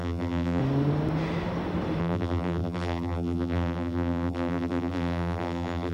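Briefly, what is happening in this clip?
Steady mechanical running noise from an engine or motor, with humming tones that slowly rise in pitch a couple of times and a few faint clicks.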